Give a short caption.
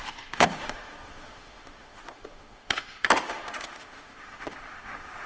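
Skateboard on 52 mm wheels rolling over smooth concrete, broken by dozens of sharp, irregular clacks as the tail pops and the board and wheels slap down on landings of flip tricks.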